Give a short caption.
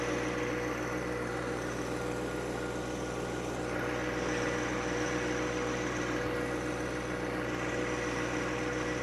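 John Deere subcompact tractor's diesel engine running steadily while it pulls a box blade across loose dirt.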